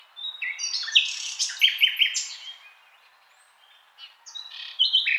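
A songbird singing two phrases of short, clear whistled notes that jump between pitches, the second phrase starting about four seconds in.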